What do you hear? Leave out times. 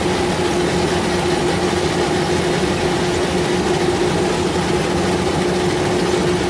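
Rice combine harvester running steadily as its reel and cutter bar work through standing rice: a constant engine drone with a steady mid-pitched hum.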